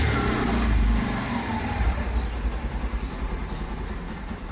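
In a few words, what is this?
motorcycle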